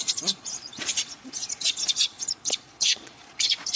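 Long-tailed macaques screaming: a rapid run of short, very high-pitched squeals, about a dozen in four seconds.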